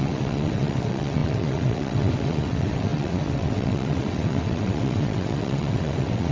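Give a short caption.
Steady cabin noise inside an Airbus airliner taxiing on the ground, its engines at low power, with a faint steady high whine.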